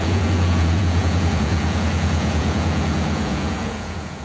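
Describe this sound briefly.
1957 Ford Thunderbird's Y-block V8 running.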